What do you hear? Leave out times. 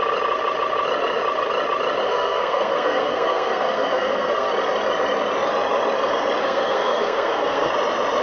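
Diesel truck engine sound from an RC dump truck, running steadily.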